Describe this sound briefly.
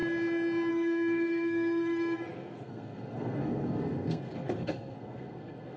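Siemens VAL 208 NG metro train standing in a tunnel, its onboard equipment giving a steady running noise that swells a couple of times.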